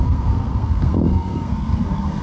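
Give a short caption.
Ride-along audio from a moving bicycle: a low hiss with a steady high hum.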